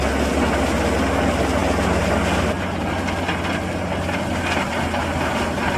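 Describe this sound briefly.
Heavy diesel engines of farm tractors and a wheel loader running under load while a forage wagon is emptied onto a corn silage clamp and the heap is pushed up. The sound shifts abruptly several times.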